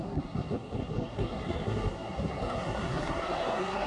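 Diesel locomotive approaching at speed with a passenger train: a steady engine drone with a high whine over it, growing louder as it nears.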